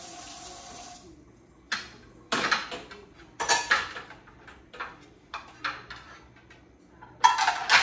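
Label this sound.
sink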